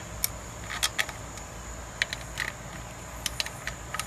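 Scattered, irregular light metallic clicks and taps of a hand tool working the screws on an electric motor's terminal cover, over a steady low rumble.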